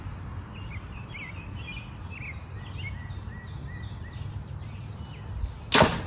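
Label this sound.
bow shot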